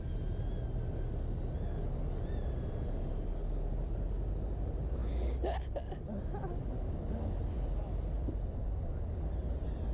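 Steady low rumble of wind on the microphone and city traffic, with the faint wavering high whine of a small drone's propellers overhead.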